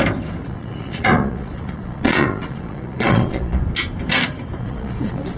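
Handling knocks from fitting a screw by hand into an aluminium catalytic-converter shield under a car: about six short, sharp knocks and clacks, roughly one a second, dying away to faint clicks in the last second or so.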